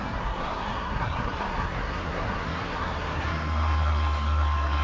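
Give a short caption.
Road traffic.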